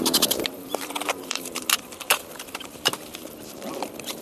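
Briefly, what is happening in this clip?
Scattered animal calls.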